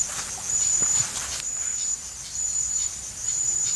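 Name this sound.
insect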